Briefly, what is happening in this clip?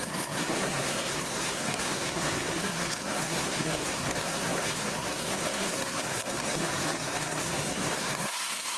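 Electric arc welding: the steady crackling hiss of the welding arc on a metal plate, in three cut-together stretches.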